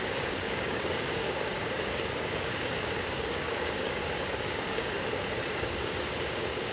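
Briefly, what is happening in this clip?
Steady rushing hiss of a water spray hitting soaked wood mulch.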